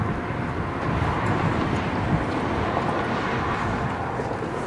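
Steady outdoor ambience: wind buffeting the microphone over a broad rumbling hiss, with no clear single source.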